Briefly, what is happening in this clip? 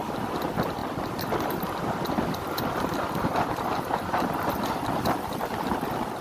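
Riding noise of a first-generation Yamaha NMAX scooter under way: its engine runs steadily under a constant rush of wind over the microphone.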